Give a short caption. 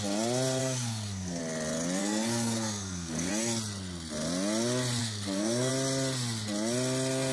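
Small engine of a motorised bicycle running just after being started.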